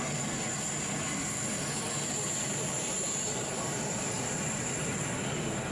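N gauge model train running on an exhibition layout: a steady rolling, whirring sound with a thin high-pitched whine held throughout.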